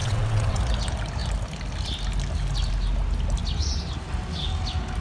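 Water pouring steadily into a garden pond, splashing on the surface, with a bird chirping several times.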